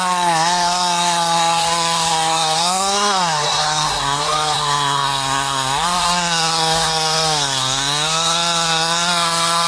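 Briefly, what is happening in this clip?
Gasoline chainsaw ripping lengthwise along a log, running at high revs under load with brief dips in pitch as the chain bogs in the wood.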